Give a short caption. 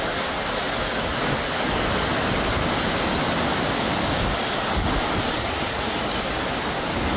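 A small mountain stream cascading over boulders: a steady rush of falling water, with some irregular wind rumble on the microphone.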